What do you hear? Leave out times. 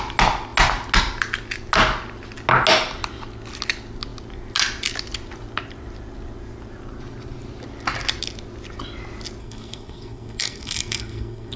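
King crab leg shells cracking and snapping by hand, with chewing close to the microphone.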